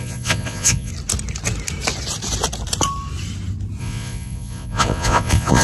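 Ratchet strap buckle being worked open with a run of small clicks, then a cluster of louder knocks about four and a half to five and a half seconds in as the strap comes free and the glued 2x4 boards of the bench leg shift apart: the wood-glue joint has failed.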